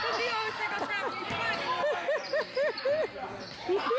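Basketball shoes squeaking on the gym's court floor as the players run and cut, a quick string of short, high squeaks that comes thickest in the second half.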